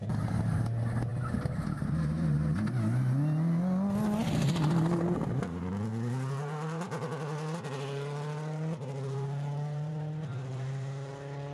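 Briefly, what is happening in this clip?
Rally car engine accelerating hard through the gears, its pitch climbing and dropping back at each upshift.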